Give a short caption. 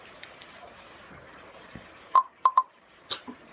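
Steady faint hiss of an open microphone.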